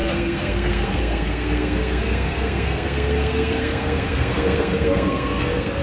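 A trolleybus heard from inside its cabin while moving: a steady low road rumble, with the whine of its electric drive, several thin tones slowly rising in pitch as it picks up speed.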